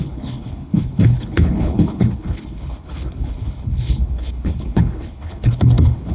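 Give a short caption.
Palms rolling a log of soft butter cookie dough back and forth on a countertop: faint, irregular rubbing with light thuds of the hands against the surface.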